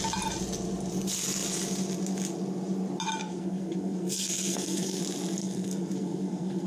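Smoking-hot peanut oil spooned from a pan onto steamed tilapia and aromatics, sizzling in three short bursts of about a second each. A metal spoon clinks against the pan in between, and a steady hum runs underneath.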